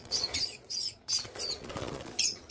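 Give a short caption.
Rosy-faced (peach-faced) lovebirds chirping: sharp, high-pitched chirps in quick irregular clusters.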